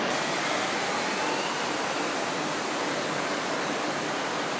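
Steady rushing background noise of a railway station hall, with no distinct knocks or voices standing out.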